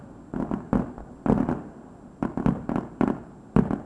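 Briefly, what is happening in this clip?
Aerial fireworks display.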